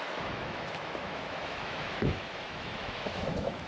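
Steady outdoor noise of breeze and gentle surf on a beach, with one brief thump about two seconds in.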